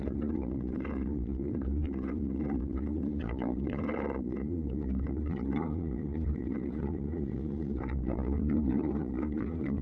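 Steady low wind rumble on the microphone of a camera mounted on a moving mountain bike, with scattered rattles and crunches as the tyres and bike run over a stony dirt trail.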